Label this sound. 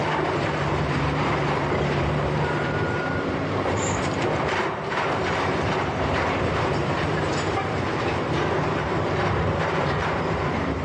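demolition machinery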